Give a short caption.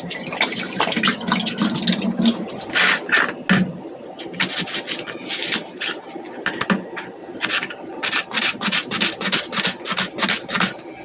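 Kitchen knife slicing a red onion on a plastic cutting board: quick runs of crisp cuts and taps of the blade on the board, with short pauses between them.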